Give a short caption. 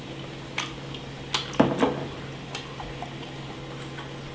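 Scattered light clicks and knocks of a small bowl and wooden skewers against a metal pot and tabletop while eating fish-cake skewers (oden).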